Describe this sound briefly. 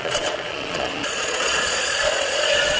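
DeWalt jigsaw cutting through thin galvanized sheet-steel electrical trunking, the blade chattering steadily through the metal.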